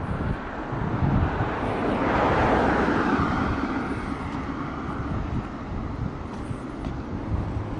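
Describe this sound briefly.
Cars passing on the road alongside, one after another.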